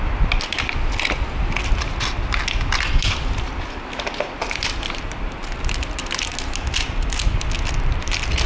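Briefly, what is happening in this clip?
Plastic packaging crinkling and crackling as the wrapped paint pots and brushes of a painting-by-numbers kit are handled, with many irregular sharp crackles.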